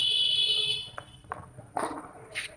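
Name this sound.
beep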